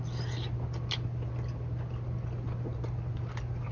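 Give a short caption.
A man chewing a mouthful of roast beef and rice, with a few short soft clicks and smacks, over a steady low hum.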